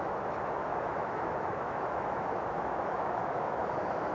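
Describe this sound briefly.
Steady outdoor background noise: an even hiss with no distinct events.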